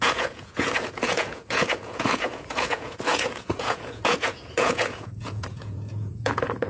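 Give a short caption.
A mason's trowel stirring dry sifted sand and cement in a bucket.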